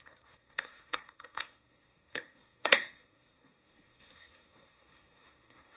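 Metal spoon clicking and scraping against a plastic jar as thick slime is scooped out, several sharp clicks, the loudest about two and a half seconds in, followed by a faint soft noise.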